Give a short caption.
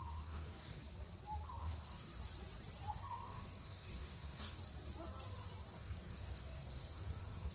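Steady, high-pitched insect chorus drones without a break. Faint short chirping calls come now and then beneath it.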